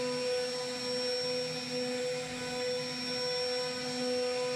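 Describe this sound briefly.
CNC router spindle running with a steady whine while its bit carves a relief pattern into a wooden panel.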